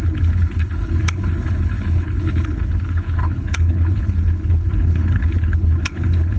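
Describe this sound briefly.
Steady low rumble of road vibration and wind from a moving bicycle, picked up through a seat-post-mounted action camera, with scattered light clicks and rattles throughout.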